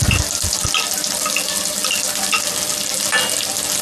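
Hot oil sizzling and crackling in a wok around freshly added ground spice paste, lemongrass and lime and bay leaves, with scattered small pops.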